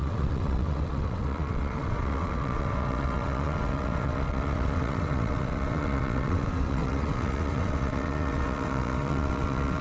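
Hero Xtreme 125R's 124.7 cc single-cylinder engine pulling steadily at high speed in fifth gear, at around 100 km/h, its note holding even until it breaks off near the end. Heavy wind rumble on the microphone runs under it.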